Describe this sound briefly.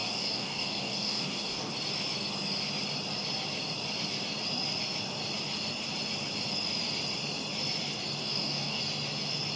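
Crickets chirping steadily, several high pulsing trills overlapping in a continuous chorus.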